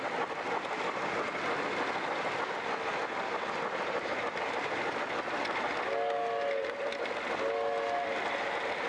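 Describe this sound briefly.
Model train running on the club layout with steady running noise.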